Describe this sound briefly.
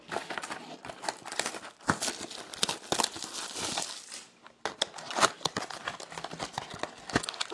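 Plastic wrapping and cardboard of trading card boxes crinkling, tearing and scraping as the boxes are opened and handled by hand: irregular rustles.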